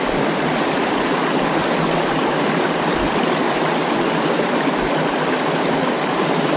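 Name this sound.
stream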